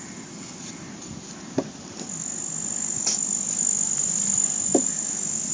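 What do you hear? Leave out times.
An insect singing a continuous, high-pitched buzzing trill.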